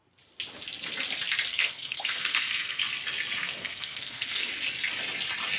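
Cow urinating onto brick paving: a steady splashing stream that starts suddenly about half a second in.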